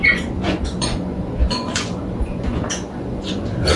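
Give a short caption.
Metal spoons and chopsticks clinking and scraping against soup bowls while eating, in sharp, irregular clicks.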